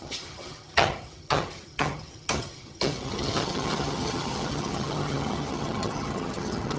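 Five footsteps on a hard floor, about two a second, as someone walks off. They give way to a steady rush of wind noise on the microphone.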